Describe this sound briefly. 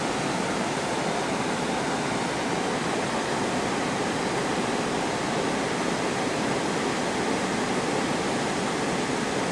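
Pedernales River running high over wide rock rapids: a steady, even rush of whitewater with no change in level.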